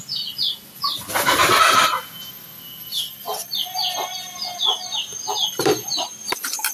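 A bird chirping in quick runs of short, slightly falling high notes, with a brief louder noisy burst about one and a half seconds in and a few sharp clicks near the end.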